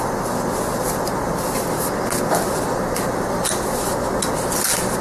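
Tarot cards being handled on a cloth-covered table: a few light clicks and taps as cards are slid and set down, over a steady low hiss.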